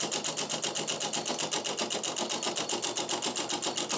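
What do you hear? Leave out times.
Homemade model electromagnet engine running fast: its two coils pull an iron plate each turn, with a cam-worked make-and-break switch and a flywheel.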